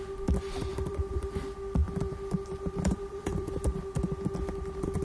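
Computer keyboard typing: irregular key clicks, several a second, some louder strokes, over a steady background hum.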